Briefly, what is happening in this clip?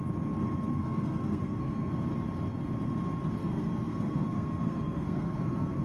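Boeing 737 MAX cabin noise while taxiing, heard from inside over the wing: the CFM LEAP-1B engines at low taxi thrust give a steady low rumble with a steady whine above it, with no build-up in power yet.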